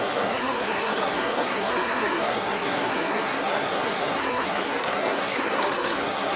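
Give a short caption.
Mountain river rushing, an even steady roar of water.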